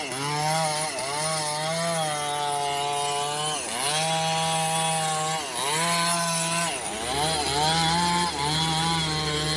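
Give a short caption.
Two-stroke chainsaw cutting through a large cengal hardwood log.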